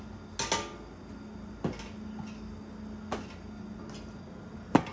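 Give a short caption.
Irregular sharp knocks and clacks of hard kitchen objects, such as utensils, trays and tools, being handled and set down during bakery work.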